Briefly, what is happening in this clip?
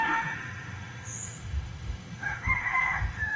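Farm animal calling.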